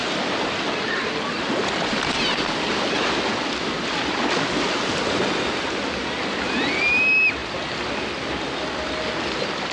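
Baltic Sea surf washing steadily on a beach. About six and a half seconds in, a short high cry rises and then holds before cutting off; it is the loudest sound here.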